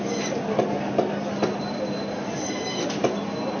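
Band saw running with a steady hum and a high whine, its blade cutting through a silver carp body in short bursts of high-pitched noise as it passes through flesh and bone. A few sharp clicks.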